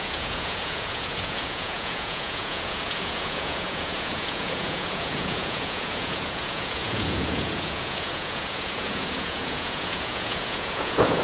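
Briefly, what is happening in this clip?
Heavy rain falling steadily in a thunderstorm.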